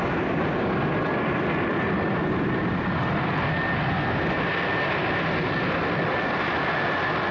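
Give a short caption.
Airbus A330-300 airliner's jet engines on the landing rollout, rising to a loud rush with a high whine just after the nose wheel comes down, typical of reverse thrust.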